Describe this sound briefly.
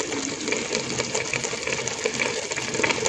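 A pot of chicken kabsa, rice and chicken, steaming and simmering with a steady watery hiss.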